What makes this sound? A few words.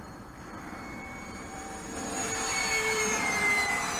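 RC plane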